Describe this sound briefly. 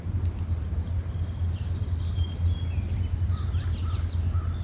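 A steady high-pitched insect drone, like crickets or katydids, runs over a low background rumble.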